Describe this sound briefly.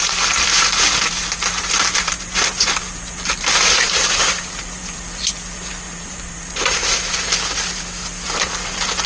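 Bubble wrap crinkling and crackling as it is handled and pulled open by hand.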